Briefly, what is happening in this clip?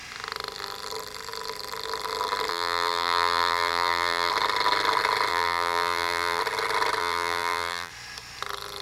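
A spindle gouge cutting a square wood blank spinning on a mini wood lathe, rounding off its corners with a continuous rough cutting noise.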